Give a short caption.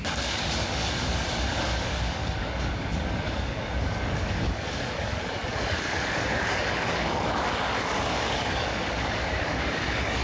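Demolition excavators working on a concrete building: diesel engines running under a continuous rattling, crunching clatter of breaking concrete and falling rubble.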